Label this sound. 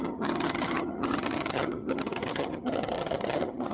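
car exhaust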